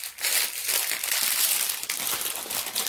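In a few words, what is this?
plastic bag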